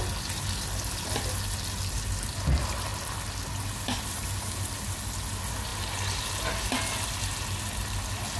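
Dollops of moong and urad dal batter deep-frying in hot oil in a steel pan: a steady sizzle of oil bubbling around the vadas. Three sharp taps of the spoon against the pan stand out as more batter is dropped in, the first about two and a half seconds in and the loudest.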